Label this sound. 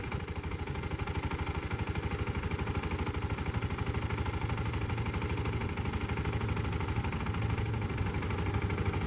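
motorcycle engine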